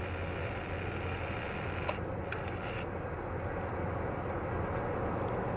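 Airbus A330-900neo's Rolls-Royce Trent 7000 turbofans running at taxi power as the airliner rolls past: a steady low rumble with a hiss above it.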